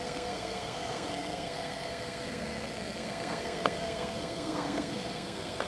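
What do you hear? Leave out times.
Hurricane-force wind and rain rushing steadily, with faint wavering whistling tones and a few small knocks.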